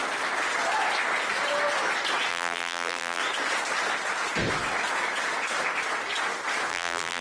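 Audience applauding steadily, with a few brief calls from the crowd and a single dull thump about four seconds in.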